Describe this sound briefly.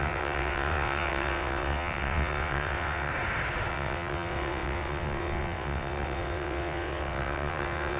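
Airbus A380's four Engine Alliance GP7200 turbofans running at low power as the airliner taxis and lines up on the runway.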